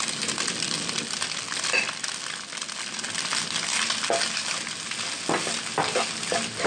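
Cold cooked rice sizzling with egg in hot oil in a pan as it is stirred with a wooden spatula, with frequent scrapes and knocks of the spatula against the pan.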